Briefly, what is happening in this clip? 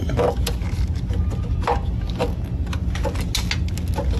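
Scattered small clicks, taps and rubbing from hands twisting and working a rubber carburetor intake hose and its metal clamp loose on a 1968 Honda CT90, over a steady low hum.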